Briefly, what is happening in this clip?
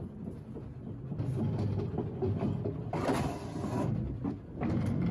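A push lawn mower's wheels rolling across new wooden deck boards: a loud rumbling clatter, with a few sharp knocks as the wheels cross the board edges.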